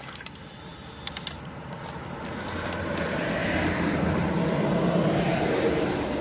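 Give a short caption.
A road vehicle driving past.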